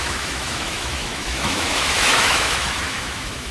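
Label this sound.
waves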